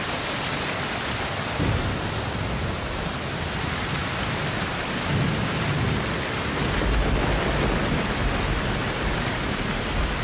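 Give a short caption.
Thunder rumbling over steady rain.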